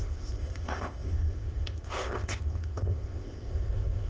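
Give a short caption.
Kitchen handling sounds while seasoning raw skirt steaks on a cutting board.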